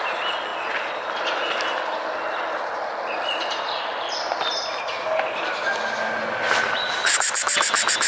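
Outdoor birdsong: faint, scattered chirps over a low background hiss. Near the end a loud, rapid rattling chatter starts, about seven harsh pulses a second, typical of a bird's alarm rattle.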